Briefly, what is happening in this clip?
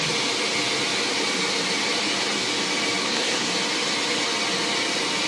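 Grizzly G0602 benchtop lathe's spindle and motor running steadily at about 1,065 RPM on a variable-frequency drive: an even, continuous hiss with faint steady hum tones through it.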